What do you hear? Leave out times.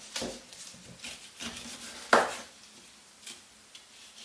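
Kitchen knife cutting lemon on a wooden chopping board: scattered single cuts and knocks of the blade on the board.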